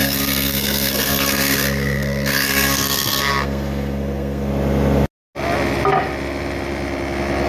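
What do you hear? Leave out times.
Spindle moulder running steadily, its cutter head biting into wooden boards fed along the fence in several passes.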